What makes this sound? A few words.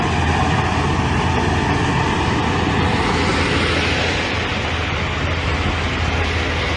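bulldozer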